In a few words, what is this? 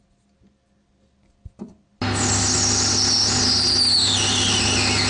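power tool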